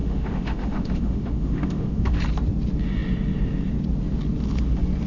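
Papers being handled at a lectern: scattered soft clicks and rustles over a steady low hum.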